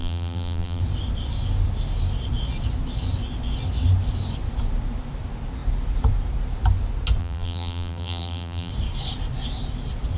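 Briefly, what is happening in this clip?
Condor Nessmuk knife blade stroked back and forth across a whetstone to sharpen its convex edge: a steady rhythm of short, high scraping strokes.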